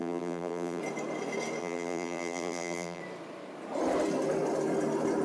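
Auto-rickshaw's small engine running while riding through road traffic. The engine noise grows much louder about three and a half seconds in.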